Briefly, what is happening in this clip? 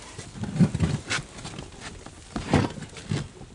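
Irregular splashes and knocks as metal pipes and poles are handled and pushed down into the river water, about half a dozen strokes at uneven intervals.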